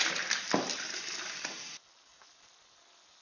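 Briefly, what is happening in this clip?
Homemade wooden chain-reaction machine running: a quick string of clicks, knocks and rattles as its parts trip, roll and fall.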